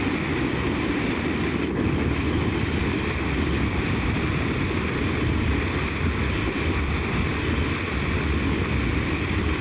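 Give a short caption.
Freefall airstream rushing over the camera microphone during a skydive: loud, steady wind noise, heaviest in the low range, without a break.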